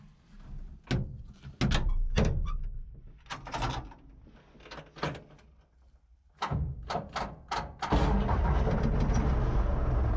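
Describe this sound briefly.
Knocks and clicks from inside a U650 tractor cab.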